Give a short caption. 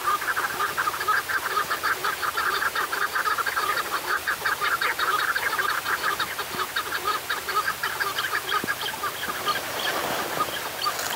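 Chukar partridge calls.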